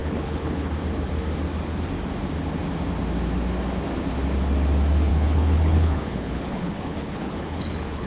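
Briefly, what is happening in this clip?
Cummins ISC inline-six diesel engine of a 1999 Nova Bus RTS, heard from the rear seat right by the engine, running with a steady low drone.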